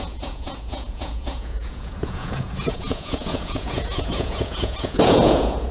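Quick footsteps crunching through dry leaves and brush, with gear rustling: a run of short, sharp crackles several times a second. About five seconds in comes a single loud, sudden bang or blast that dies away within half a second.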